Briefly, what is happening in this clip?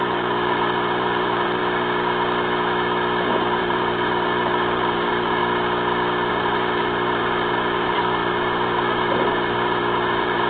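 Steady electrical hum holding several even tones, with a few faint soft knocks.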